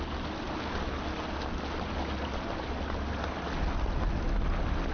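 Yamaha 150 outboard motor idling with a steady low rumble, swelling slightly about four seconds in, with faint knocks and water sounds over it.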